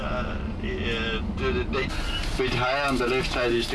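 Speech over the steady low rumble of a tour coach driving, heard from inside the coach; about two seconds in the rumble fades and louder speech takes over.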